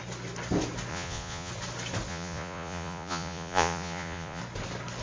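Spice jar handling: a muffled knock about a second in, then two sharp clicks of the jar near the end as oregano is shaken out, over a steady low hum.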